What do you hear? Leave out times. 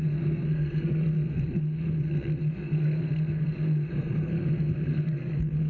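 Steady drone and road rumble of a moving road vehicle, picked up by a camera mounted on it, holding one low pitch without change.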